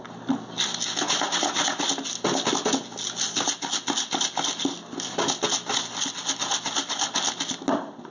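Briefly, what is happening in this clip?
Plastic lid being pressed onto and worked around the rim of a plastic food container, giving several spells of rapid crackly clicking with short pauses between.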